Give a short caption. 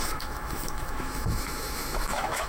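Hockey trading cards being handled and flipped through by hand, with quiet, scattered clicks and slides of card stock.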